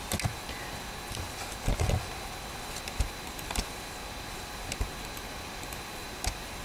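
Computer mouse and keyboard clicks: single sharp clicks spaced irregularly about a second apart, with a quick run of three about one and a half seconds in, while table cells are selected and erased.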